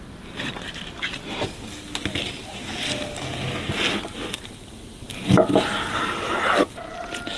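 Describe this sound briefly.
A knife cutting raw beef on a wooden cutting board: quick rasping slicing strokes, with several sharp knocks against the board.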